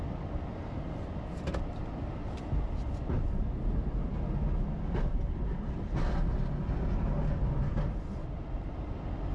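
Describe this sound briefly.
Chevy 3500HD pickup running steadily as it pushes snow with a Boss DXT V-plow: a continuous low engine and tyre rumble.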